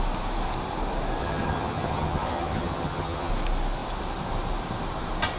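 Steady rushing background noise with a few sharp crackles from the wood and charcoal fire smouldering in the brick grill.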